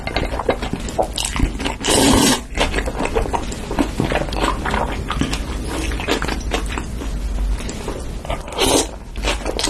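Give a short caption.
Close-miked eating of spicy noodles.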